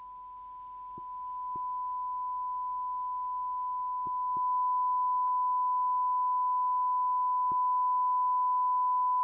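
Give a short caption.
A steady 1000 Hz sine tone from the simulation's listener audio.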